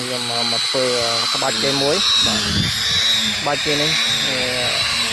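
A person talking, with a steady high-pitched whine in the background.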